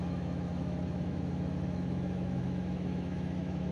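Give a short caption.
Diesel tractor engines running steadily under load while rotary tillers churn a flooded rice paddy, a continuous low drone.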